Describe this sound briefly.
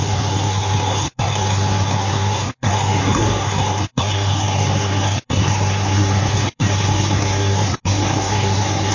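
Hydraulic hay baler's power unit (motor, pump and oil-cooler fan) running steadily with a low hum.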